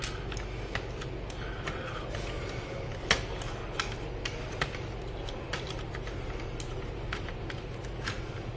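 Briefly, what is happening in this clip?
Scattered light clicks and taps of plastic and metal as a motherboard is fitted back into an HP G6 laptop's chassis, over a faint steady hum.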